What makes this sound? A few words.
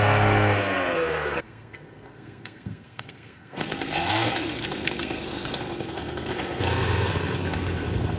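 chainsaw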